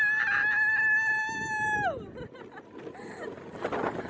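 A roller-coaster rider screaming: one long scream that swoops up, holds steady for about two seconds, then falls away, followed by quieter ride noise.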